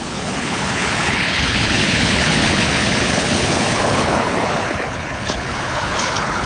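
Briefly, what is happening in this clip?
Sea waves breaking against rocks and washing over a pebble beach.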